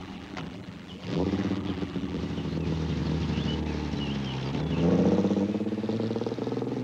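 A car engine accelerating, its pitch climbing about one and a half seconds in and again about five seconds in, then cutting off abruptly near the end.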